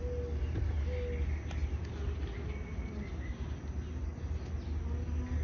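Honey bees buzzing around an open hive, with short buzzes of single bees flying past near the microphone, over a steady low rumble.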